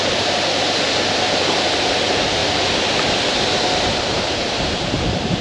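Steady outdoor hiss of wind on the microphone, with low rumbling buffets growing near the end.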